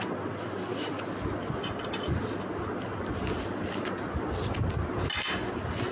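Rolled plastic shelf-liner sheet handled in the hands: faint rustling and small ticks, with one short, louder rustle about five seconds in.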